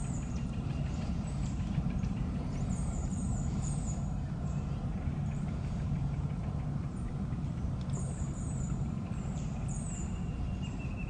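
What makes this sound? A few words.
bird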